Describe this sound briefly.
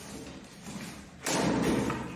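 Scrap steel drywall-profile and board offcuts clattering and knocking as they are gathered by hand and pushed into a bucket.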